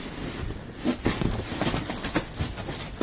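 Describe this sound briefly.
Siberian husky under a bed sheet giving a few short, quiet vocal noises and breaths, mixed with the soft rustle of the sheet being pushed about.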